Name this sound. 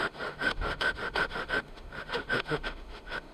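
hand saw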